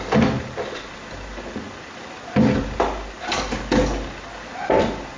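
A floating shelf board being pushed onto the steel pins of its wall brackets: a series of about seven irregular knocks.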